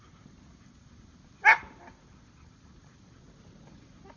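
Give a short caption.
A dog barking in a few short, sharp barks.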